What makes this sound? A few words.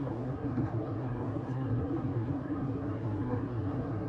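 appliance hum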